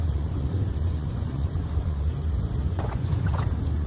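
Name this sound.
background rumble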